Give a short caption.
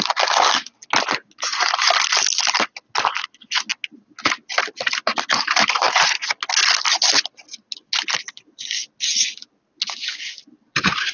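Foil trading-card pack wrappers crinkling and rustling as the packs are pulled out of a cardboard hobby box and laid in stacks, with small taps and scrapes of packs and cardboard.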